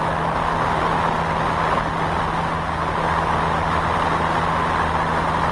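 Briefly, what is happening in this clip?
Cessna 172's piston engine and propeller running steadily at climb power just after takeoff, with a constant low drone under loud rushing airflow over the externally mounted camera.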